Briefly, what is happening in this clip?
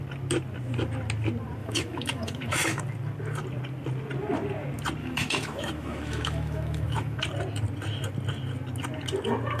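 Close-miked eating sounds: chewing and crunching a mouthful of raw cabbage leaf with pork and rice.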